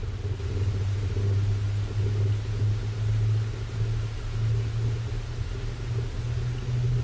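Low, steady rumble inside a cable-car cabin as it rides along its cables, a deep hum that swells and eases.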